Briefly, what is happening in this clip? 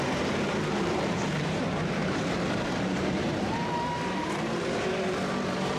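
Race car engines running at speed, a loud, steady din with engine tones that rise and fall.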